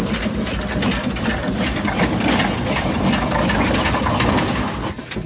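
Aveling and Porter geared steam locomotive, a traction engine on rails, running with a rapid mechanical clatter and low chuffing; the sound falls away about four and a half seconds in.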